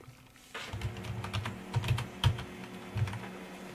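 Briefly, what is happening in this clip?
Typing on a computer keyboard: an irregular run of key clicks.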